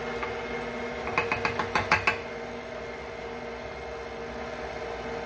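KitchenAid stand mixer running steadily, beating pound cake batter. About a second in comes a quick run of about seven sharp taps.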